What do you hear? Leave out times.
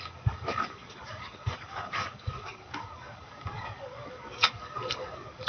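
Soft, scattered wet clicks and ticks of fingers pulling apart a vinegar-stewed milkfish and picking up rice from a banana leaf, with a few sharper ticks standing out.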